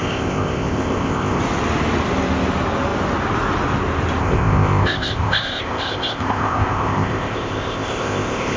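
Steady road traffic running past, with a vehicle's engine rumble swelling about three and a half to five and a half seconds in and a quick series of short horn beeps about five seconds in.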